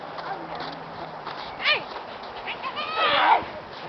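A young child's high-pitched vocal squeals: a short rising-and-falling squeal about two seconds in, then a longer, louder burst of squealing near the end.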